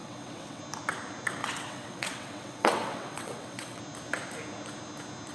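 Table tennis ball clicking back and forth off paddles and table during a rally, each hit sharp and echoing in a large gym. The hits start about half a second in, with one louder crack about two and a half seconds in.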